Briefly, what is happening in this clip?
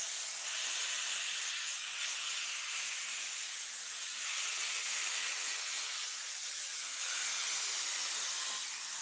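Steam locomotive venting steam.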